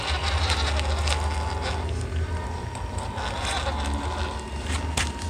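Radio-controlled scale truck crawling over dirt: a steady low motor-and-gear hum with scattered light clicks of grit and gravel under the tyres.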